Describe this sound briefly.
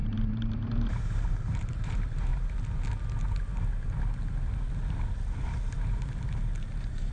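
Motorcycle engines accelerating through the gears on a wet road, the pitch rising in repeated runs over heavy wind noise on the microphone.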